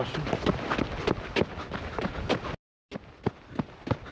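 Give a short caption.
Wind buffeting the microphone in uneven gusts, broken by two sudden cuts.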